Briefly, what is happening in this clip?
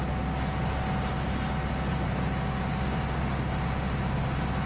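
Water taxi's engine running steadily under way.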